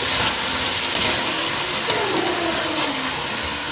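Cut green beans sizzling in hot oil and garlic in a stainless steel pot as a wooden spatula stirs them, a steady frying hiss with a light knock of the spatula about a second in.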